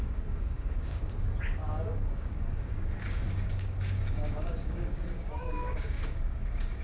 Brussels, Hospital Paul Brien - baby crying.
Schaerbeek, Belgium